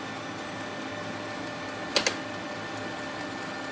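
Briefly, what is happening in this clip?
Fuji Xerox DocuPrint C3300 colour laser printer running just after power-up on a replacement power supply, with a steady hum.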